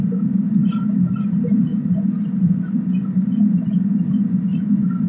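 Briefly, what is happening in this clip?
Gas wok burner running with a steady low rumble, with light metal clinks of a ladle and scrubber against the wok.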